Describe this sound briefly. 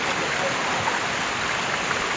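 Mountain stream running over rocks.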